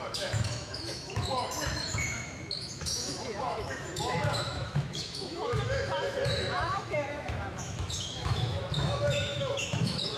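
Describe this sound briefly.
Basketball game in a large gym: a basketball bouncing on the hardwood court amid the voices of players and spectators.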